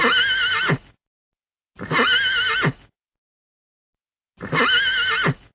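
A horse whinnying three times, the same whinny each time, about a second long with a wavering, quavering pitch, with silence between the calls.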